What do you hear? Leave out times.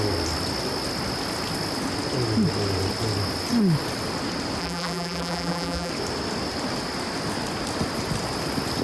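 Water trickling and dripping down a wet rock face into a small creek, a steady hiss. Over it runs a steady high-pitched whine.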